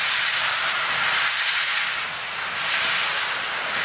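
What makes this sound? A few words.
steam locomotive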